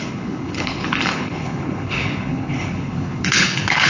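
Small hard makeup containers being handled, with faint taps and then two sharp plastic clicks and a clatter near the end.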